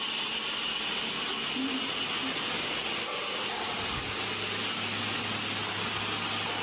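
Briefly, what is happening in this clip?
A power tool's electric motor running continuously at steady speed, a loud hiss with a high, steady whine.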